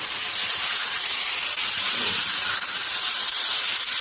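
Chicken pulao sizzling steadily in a nonstick pan: boiled rice and chicken masala being turned over with a plastic spoon.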